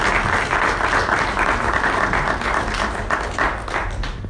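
Congregation applauding, the clapping thinning out near the end.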